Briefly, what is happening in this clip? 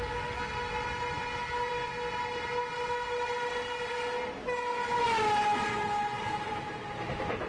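WAP7 electric locomotive honking one long continuous horn as it approaches on the adjacent track.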